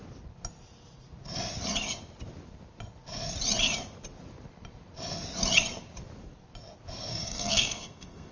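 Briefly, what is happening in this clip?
Chef's knife blade pushed hard across the 1,000-grit side of a Work Sharp combination whetstone.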